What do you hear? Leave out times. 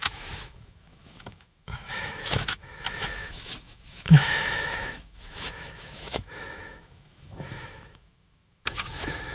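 Irregular rustling, scraping and clicking handling noise, in short bursts with brief silent gaps.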